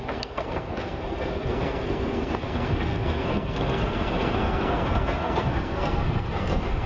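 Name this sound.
train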